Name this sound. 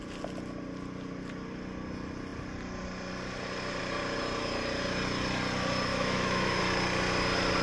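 generator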